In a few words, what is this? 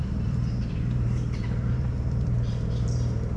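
motor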